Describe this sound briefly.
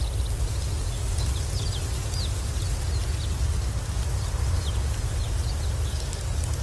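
Outdoor ambience.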